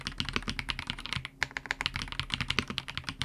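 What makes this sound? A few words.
mechanical keyboard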